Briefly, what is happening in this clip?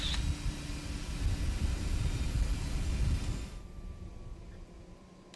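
Outdoor ambience.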